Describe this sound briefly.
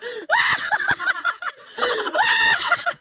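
A person screaming in fright in high-pitched shrieks.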